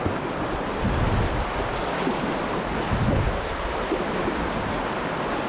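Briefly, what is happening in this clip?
Rushing whitewater of a small river's rapids, heard from a kayak paddling down through them, a steady roar of churning water. Occasional low thumps of buffeting hit the microphone.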